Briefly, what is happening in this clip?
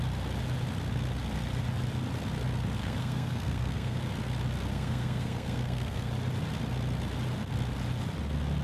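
De Havilland Mosquito's Rolls-Royce Merlin V12 engines running on the ground with the propellers turning, a loud steady drone.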